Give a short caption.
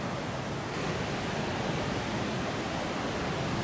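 Ocean surf breaking on a beach: a steady, even rush of waves and whitewater.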